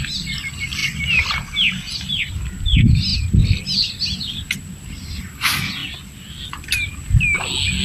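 Wild birds chirping and calling outdoors, many short, quick falling notes overlapping throughout, over a low rumble of wind noise. A couple of low thumps come about three seconds in.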